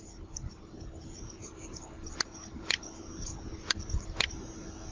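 Four sharp clicks in two pairs, each pair about half a second apart, with fainter high ticks between them over a low steady hum.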